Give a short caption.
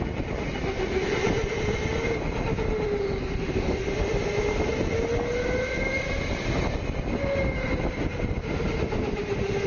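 Electric go-kart motor whining.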